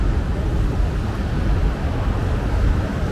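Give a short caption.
Steady city street background noise, mostly a low rumble of road traffic on the adjacent street, with no single event standing out.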